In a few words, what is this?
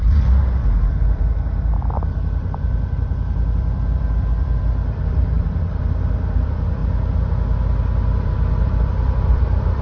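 truck engine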